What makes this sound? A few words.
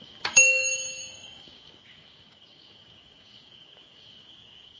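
metal clang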